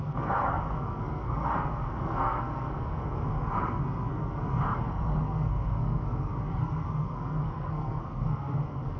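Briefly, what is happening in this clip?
Steady engine and road rumble of a car heard from inside its cabin as it drives, stops briefly and pulls away.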